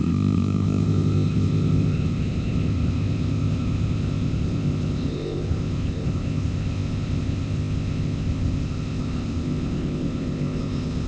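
Yamaha MT-09's three-cylinder engine idling steadily through a new aftermarket muffler, warming up after a cold start.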